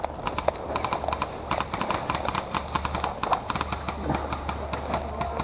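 Light, irregular clicks and taps, several a second, typical of airsoft fire: distant rifles shooting and BBs striking cover.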